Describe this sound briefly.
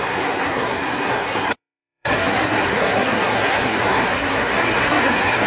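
Steady drone of a stationary JR Shikoku KiHa 185 series diesel railcar at the platform, its engine idling and its air-conditioning running.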